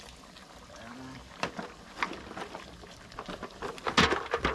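Scattered sharp clinks and knocks of metal utensils against a cooking pot, a few spread out at first, then a quick cluster of louder knocks near the end.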